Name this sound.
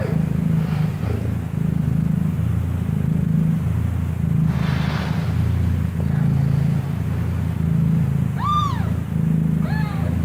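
kitten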